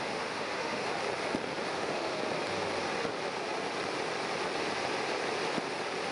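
Ground fountain firework spraying sparks: a steady hiss, with a few faint sharp pops.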